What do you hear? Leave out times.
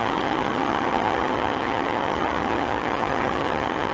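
Running sound of a 209 series 500 subseries electric commuter train heard on board while it travels at a steady speed: a constant rush of wheel, rail and air noise with a few faint steady hums.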